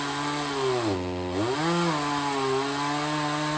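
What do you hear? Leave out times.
Gas chainsaw running at high revs and cutting into a tree trunk, its pitch sagging several times as the chain bites into the wood.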